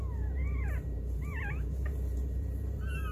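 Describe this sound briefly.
Newborn puppies squeaking and whimpering.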